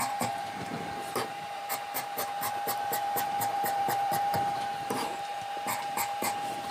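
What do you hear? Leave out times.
Scissors cutting through cotton fabric.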